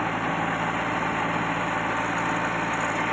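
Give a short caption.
Kubota 21 hp compact tractor's diesel engine running steadily under load, pulling a rotavator that tills the soil between rows, heard up close from on the tractor.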